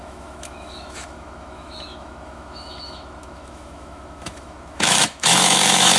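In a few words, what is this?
power drill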